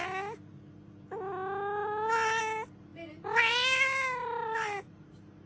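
A cat yowling: long, wavering meows, three in full and a fourth starting near the end. A steady low hum runs underneath.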